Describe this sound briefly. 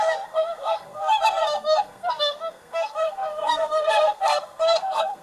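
A flock of whooper swans calling.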